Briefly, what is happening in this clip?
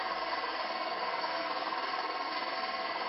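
Steady, unbroken buzzing whine of a motor running, made of several fixed pitches at once, most likely the film projector showing the cine film.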